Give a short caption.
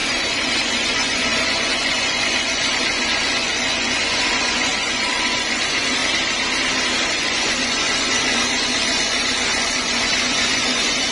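Band sawmill running, its blade cutting lengthwise through a large log with a steady loud machine whine and rushing noise.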